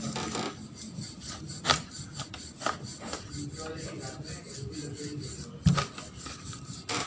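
Wooden rolling pin rolling dough thin on a stone counter: a continuous rubbing and rolling, with a few light knocks of the pin, the loudest about five and a half seconds in.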